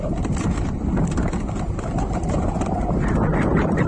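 Riding noise on a moving e-bike: wind rumbling on the microphone along with tyre and road noise. A faint whine rises in pitch from about a second in and then holds steady. Light rattling clicks run throughout.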